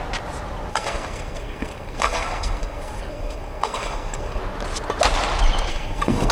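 Badminton rally: rackets striking the shuttlecock six times, a sharp crack roughly every second and a half as the two players trade shots, with a low hall murmur between them.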